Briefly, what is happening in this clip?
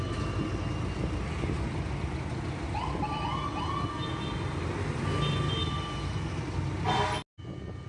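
Fire trucks and heavy street traffic passing.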